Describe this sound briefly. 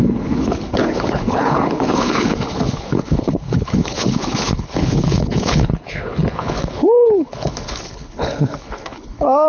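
A mountain bike riding down a dirt trail: steady rushing noise from wind on the helmet-camera microphone and the tyres on the trail.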